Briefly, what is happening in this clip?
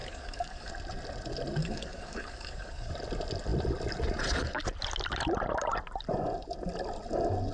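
Moving water gurgling.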